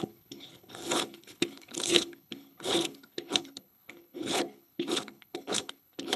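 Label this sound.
drawknife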